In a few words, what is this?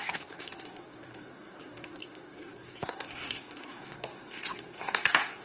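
dishes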